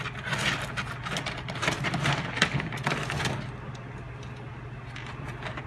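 Rapid crackling and clicking of a ferret scrabbling through loose cage bedding as it handles a caught mouse, dying down to a few scattered ticks a little under three and a half seconds in.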